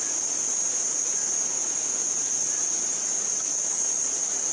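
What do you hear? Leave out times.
Steady high-pitched drone of rainforest insects.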